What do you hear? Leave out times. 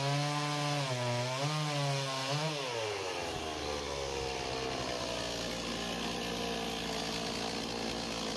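Stihl MS260 two-stroke chainsaw idling.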